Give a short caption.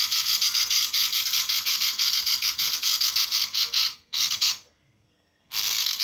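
Female sirtu calling in a harsh, rapid buzzing rattle ('konslet kasar') that sounds like a kingfisher.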